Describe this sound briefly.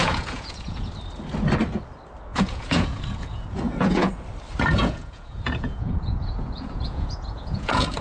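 Bricks, broken concrete and other rubble thrown and set down onto a loaded trailer: a long irregular run of hard knocks and clunks, with longer scraping, rattling stretches in between.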